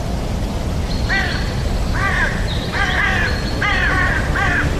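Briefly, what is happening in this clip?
A crow-like bird cawing harshly.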